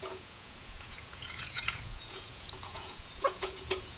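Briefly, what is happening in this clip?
Camp cookware and metal utensils clinking and knocking as they are handled, in many irregular sharp strikes, some ringing briefly.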